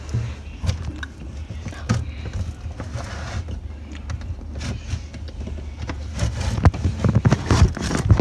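Rummaging through a refrigerator: plastic containers and packets being moved, knocking and rustling, with a quick run of louder clicks and knocks in the last few seconds over a low steady hum.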